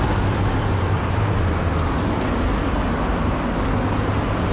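Road traffic: a motor vehicle's engine rumble, strongest in the first two seconds and then easing, over a steady hum of street noise.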